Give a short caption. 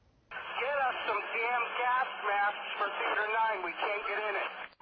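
First responders' two-way radio transmissions: hurried, narrow-band voices over the radio channel.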